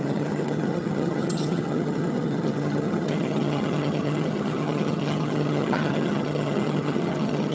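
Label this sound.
power hammer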